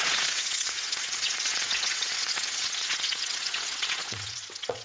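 Hot oil sizzling and crackling, starting abruptly and fading away over about four seconds. Near the end a low hum comes in with a few short, sharp hits.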